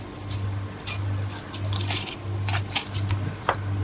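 Thin metallic transfer nail foil crinkling in a few faint, short crackles as it is handled and laid flat on a mat, over a faint low hum.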